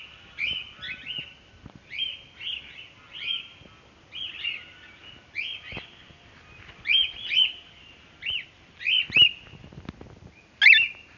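Cockatiels calling in flight: a long run of short chirping calls that rise and fall in pitch, about one or two a second, with a louder call near the end.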